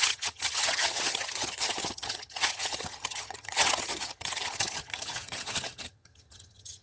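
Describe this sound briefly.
Crinkling and rustling of a small clear plastic bag being handled and opened.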